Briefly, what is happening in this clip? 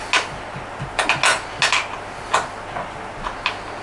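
Irregular sharp metal clicks and clinks of bolts, a hex key and steel brackets being handled while an office chair's armrest is fitted to the seat.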